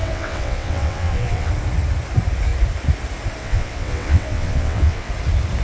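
Wind buffeting the camera microphone outdoors: an uneven, gusting low rumble.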